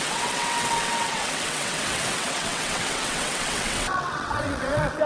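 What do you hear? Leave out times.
Water rushing down the smooth rock chute of a slide waterfall, heard close up as a loud, steady rush.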